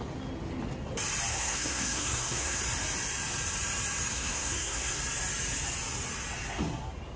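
Compressed air hissing loudly from the coupled ends of the Sunrise Express sleeper train, starting suddenly about a second in, holding steady, and cutting off near the end, over the low rumble of the standing train. It is typical of air being vented as the two train sets are uncoupled.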